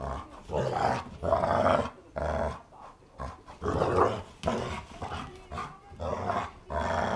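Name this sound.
dog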